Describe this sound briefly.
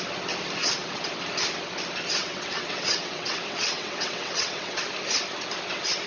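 Automatic bandsaw-blade sharpening machine grinding a large sawmill band blade tooth by tooth.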